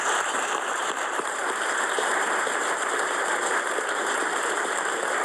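Audience applauding, a steady wash of clapping that starts just after the introduction and does not let up.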